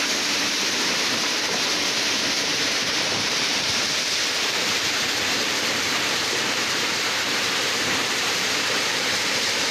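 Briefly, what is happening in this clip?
Sonalika maize sheller running while shelling corn cobs.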